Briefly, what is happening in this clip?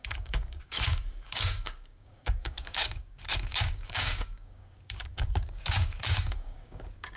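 Hand screwdriver tightening Phillips head screws into a linear actuator's aluminium gearbox casting: a string of irregular clicks and knocks from the tool and the handled metal housing.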